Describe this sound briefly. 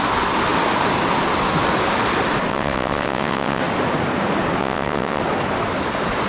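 Whitewater rapids on a river rushing over rocks: a steady, even roar of fast water.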